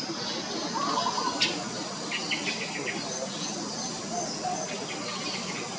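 Outdoor wildlife background: faint bird chirps and a rapid run of insect-like pulses over a steady hiss, with one sharp click about a second in.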